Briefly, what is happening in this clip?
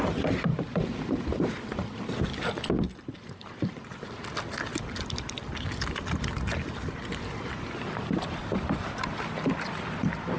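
Goats jostling close around the microphone: irregular knocks, scuffs and bumps of hooves and muzzles on a wooden board and against the camera.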